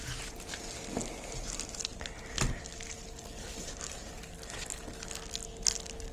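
A gloved hand rubbing olive oil over a raw tri-tip on a wooden cutting board: faint wet squelches and small smacks, with a couple of louder slaps of meat on the board. A faint steady hum runs underneath.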